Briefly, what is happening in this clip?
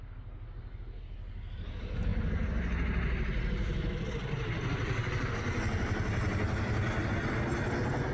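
A low-flying firefighting aircraft passing overhead.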